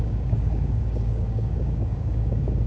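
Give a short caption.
A motor vehicle driving along a paved lane, heard from on board.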